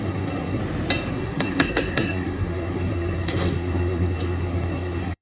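A ladle stirring beef stew in a granite-coated pot, clinking against the pot several times, over a steady low hum. The sound cuts off abruptly near the end.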